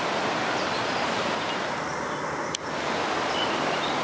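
Steady rushing of the fast-flowing Soča river, heard through the forest as an even wash of water noise. A single sharp click cuts through it about two-thirds of the way in.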